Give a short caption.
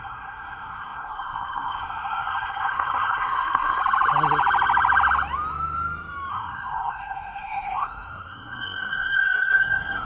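U.S. Capitol Police escort vehicles' sirens on a motorcade: a rapid warbling yelp that grows louder.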